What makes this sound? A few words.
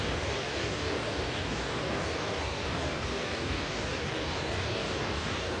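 noise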